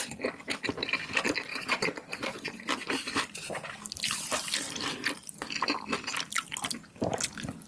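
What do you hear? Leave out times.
Close-miked eating: crunching and chewing a fried dumpling.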